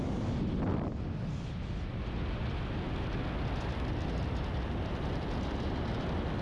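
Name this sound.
wind noise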